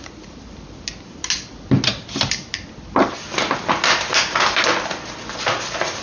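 A sheet of paper being unfolded and handled: faint crisp rustling and crinkling, starting about three seconds in, after a few light clicks and taps.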